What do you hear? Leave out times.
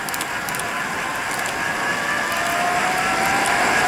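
Tyres humming on asphalt.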